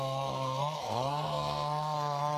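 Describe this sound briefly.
Stihl two-stroke chainsaw running at full throttle, cutting into a mahogany log, its engine note held steady under load.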